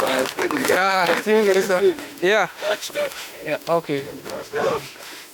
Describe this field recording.
A sunny Allotment-garden near the tiny River Aase in Hamm/ Westfalen. Many African people, their friends and families are gathering, eating, drinking, dancing, and perhaps meeting each other for the first time. It’s the “know me, I know you” party of the newly-formed Yes Africa Verein. The founders and board members of the organization Nelli Foumba Saomaoro and Yemi Ojo introduce themselves and the organization and welcome everybody to get involved. While the party is getting into full swing, Nelli makes a couple of interviews with members and guests. Two samples are presented here.